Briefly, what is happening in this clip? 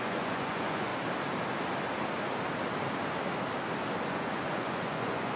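A river running high after heavy rains, rushing water making a loud, even noise.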